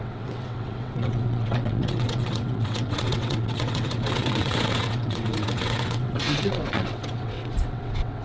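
Industrial sewing machine stitching heavy canvas: its motor starts humming about a second in, then the needle runs in a fast, even clatter of clicks for several seconds, loudest in the middle, before slowing near the end.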